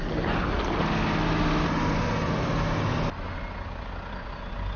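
Volvo FM 460 hook loader lorry's air horn sounded in one long blast of about three seconds that cuts off sharply, over the low running of its diesel engine.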